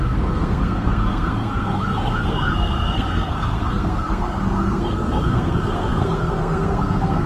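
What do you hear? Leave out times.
Heavy street traffic rumbling.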